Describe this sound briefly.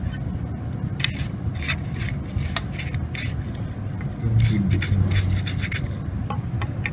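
Brush or cloth scrubbing over a wet router circuit board in short, irregular strokes, cleaning off a water-damaged board.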